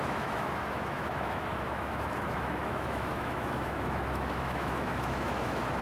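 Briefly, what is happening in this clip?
Steady waterfront ambience: wind on the microphone and moving water, under a low, continuous rumble of distant engines.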